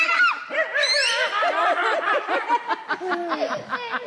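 Several people laughing together: overlapping snickers and high-pitched giggles in quick pulses.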